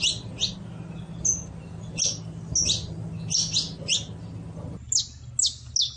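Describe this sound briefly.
Saffron finch singing.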